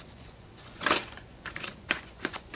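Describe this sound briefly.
A deck of tarot cards being shuffled by hand: a run of quick, irregular card snaps and slaps.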